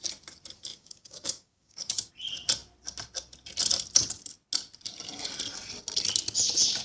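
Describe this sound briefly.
Small toy train engines pushed by hand along a wooden railway track: rapid, irregular clicking and rattling of the toys against the track.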